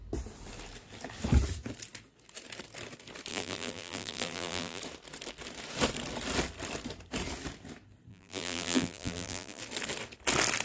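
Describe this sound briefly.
Plastic packaging crinkling and cardboard box pieces rustling and scraping as a boxed printer and its bagged power adapter are handled.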